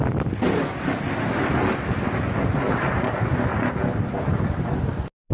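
Thunder from a lightning strike: it starts suddenly under a second in and rolls on for several seconds, with wind buffeting the microphone. The sound drops out briefly near the end.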